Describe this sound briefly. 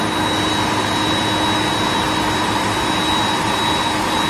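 Boeing 747-400F's jet turbines running at ground idle: a steady whine over a broad rushing hiss, with no change in level or pitch.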